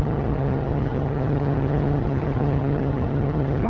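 Steady drone of a motorbike engine holding a constant speed, mixed with wind rushing over a helmet-mounted microphone.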